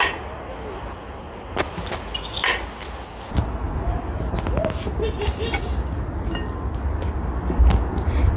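A kitchen knife chopping cucumbers on a wooden cutting board: three sharp cuts in the first three seconds. Then softer knocks and clicks as cucumber chunks are dropped into a glass bowl.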